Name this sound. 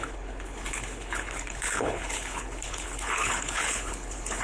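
plastic bag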